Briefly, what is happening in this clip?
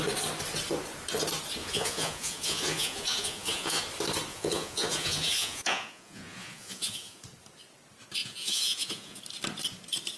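Small wooden kumiko pieces clicking and tapping against a wooden lattice as fingers press them into place: many light, irregular clicks.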